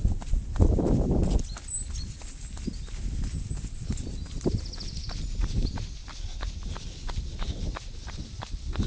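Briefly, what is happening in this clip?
Running footsteps on a dirt trail in a quick, steady rhythm, picked up by a body-worn camera, with louder low bursts now and then.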